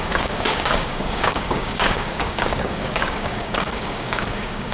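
Footsteps going down stairs at a walking pace, a little under two steps a second, uneven, over faint steady background noise.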